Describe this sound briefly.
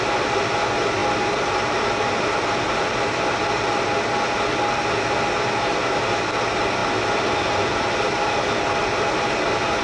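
Harrison Clausing 21x60 lathe running steadily under cut, turning a long steel bar: a loud even machine rush with a steady gear whine of several fixed tones, the tool peeling off chips.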